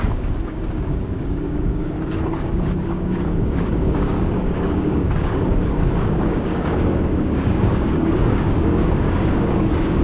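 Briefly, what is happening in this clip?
Four-wheel drive's engine running steadily as it drives up a rough mountain track, its pitch drifting gently up and down. Scattered knocks come from the rocky ground, with wind on the microphone.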